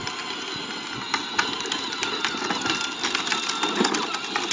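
Child's battery-powered ride-on toy Jeep driving over rough asphalt: a steady rolling hiss with many small clicks from its hard plastic wheels.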